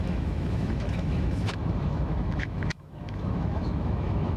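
Running noise of an Indian Railways Shatabdi Express coach at speed, a low rumble with a few clanks, while a rake of BCNHL covered goods wagons passes on the next track. The noise drops off abruptly about three seconds in as the goods train clears, then the coach's own running noise comes back.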